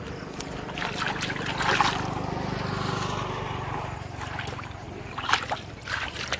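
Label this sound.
water splashing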